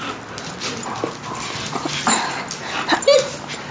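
A long-haired German Shepherd mouthing and tugging at a rubber squeaky toy, with a short, high squeak a little after three seconds in.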